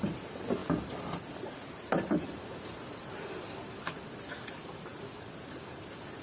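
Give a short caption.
Steady high-pitched insect chorus, with a few sharp clinks of a metal spoon and a spatula against plates and a cooking pot as food is served and eaten.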